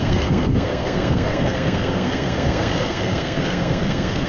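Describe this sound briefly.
High wind of a snow squall rushing steadily, gusting and buffeting the microphone in low, uneven thumps.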